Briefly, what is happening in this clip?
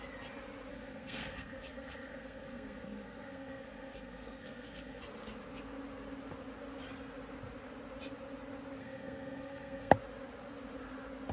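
Honeybees of a queenless colony humming steadily as they take to the air, smoked off their stand so they fly away to join neighbouring hives.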